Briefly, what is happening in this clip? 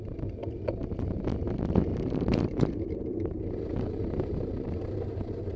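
A vehicle on the move.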